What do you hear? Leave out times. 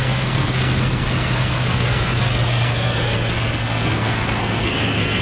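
Sport motorcycle riding at a steady speed: a steady low engine drone under heavy wind rush on the helmet microphone.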